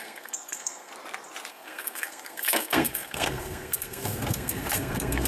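Keys jangling with scattered light clicks. From about two and a half seconds in, a car drives, heard from inside the cabin as a steady low engine and road rumble.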